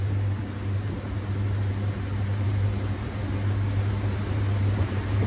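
The 2006 Meridian 341's twin inboard engines running hard, near wide-open throttle at about 4,200 to 4,300 RPM, a steady low drone with an even rushing noise over it.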